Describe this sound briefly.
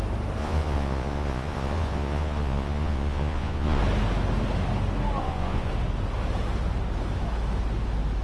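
Fishing boat under way: its engine running steadily, with water rushing past the hull and wind buffeting the microphone.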